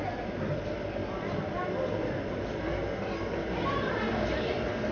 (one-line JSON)
{"title": "Fourni, Griechenland - Seitenstrasse", "date": "2003-05-09 17:11:00", "description": "Am Abend in einer Seitenstrasse. Die Insel ist Autofrei.\nMai 2003", "latitude": "37.58", "longitude": "26.48", "altitude": "13", "timezone": "Europe/Athens"}